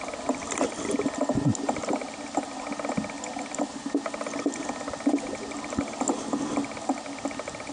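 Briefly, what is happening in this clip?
Underwater sound picked up by a camera submerged on a reef.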